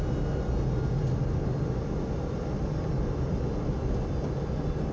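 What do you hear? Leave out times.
Steady cabin noise inside a Boeing 747-400 descending on approach: the even drone of airflow and jet engines heard from an upper-deck window seat, with faint whining tones that come and go above it.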